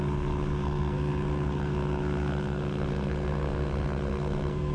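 Honda pit bike's small single-cylinder four-stroke engine held at full speed, its note steady in pitch, with wind and road noise rushing past.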